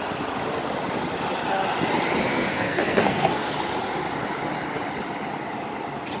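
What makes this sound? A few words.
traffic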